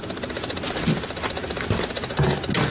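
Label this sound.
sensor handling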